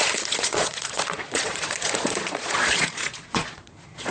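Plastic mailer pouch being opened and handled: irregular crinkling with some tearing, loudest about a second in and thinning out near the end.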